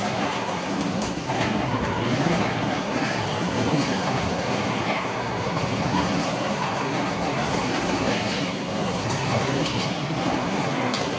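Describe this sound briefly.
Liebherr 954 hydraulic excavator running under load while its demolition grab rips apart a steel roof structure: continuous clanking, scraping and screeching of torn metal, with repeated crashes of falling debris.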